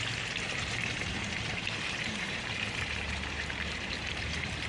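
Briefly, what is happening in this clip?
Pork belly frying in hot oil in a pan: a steady sizzling hiss with small crackling pops.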